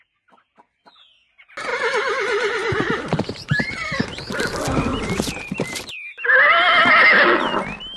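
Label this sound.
horse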